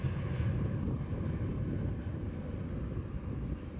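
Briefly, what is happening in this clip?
Embraer E175 jetliner's twin General Electric CF34 turbofan engines at takeoff power during the takeoff roll, a roar with a faint whine.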